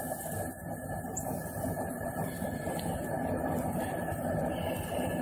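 Propane jet burner under a large stockpot running with a steady low rumble, while boiling water drains from the lifted perforated aluminium strainer basket back into the pot.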